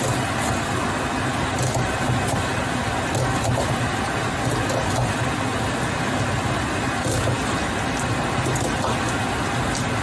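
Diced potatoes frying in plenty of olive oil in a non-stick pan, a steady sizzling hiss, with irregular sharp knocks and taps of a kitchen knife cutting an onion on a wooden board and scraping through the potatoes in the pan.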